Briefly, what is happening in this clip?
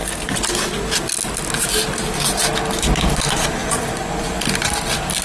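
Scattered small clicks, taps and plastic scraping from handling a Samsung Galaxy J6 Plus smartphone and working a thin plastic sheet under the edge of its cracked display.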